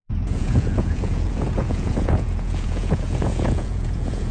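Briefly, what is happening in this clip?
Strong wind blasting across a phone microphone.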